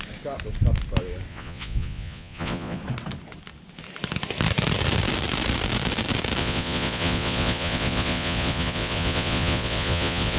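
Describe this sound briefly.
Ground fountain firework (a red and green fountain) spraying sparks with a loud, steady hiss.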